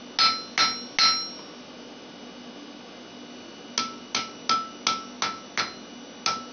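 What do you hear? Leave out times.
Hand hammer striking a red-hot steel bar on an anvil, drawing out a taper, in runs of quick blows, each leaving a short metallic ring, with brief pauses between runs.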